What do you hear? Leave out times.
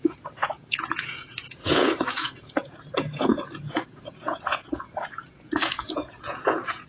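Close-miked eating of tapioca meatballs (bakso aci) and instant noodles in broth: wet chewing and mouth clicks with occasional noodle slurps.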